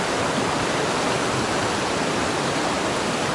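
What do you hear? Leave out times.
Mountain stream rushing over rocks and small rapids, a steady, even roar of water.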